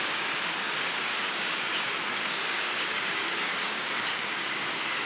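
Steady rushing background noise of a street-food stall, even and unbroken, with a few faint clicks in the middle.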